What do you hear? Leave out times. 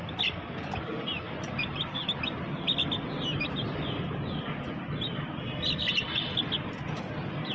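Young native deshi chickens peeping.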